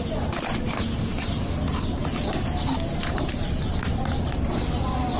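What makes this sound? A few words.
foil wrapper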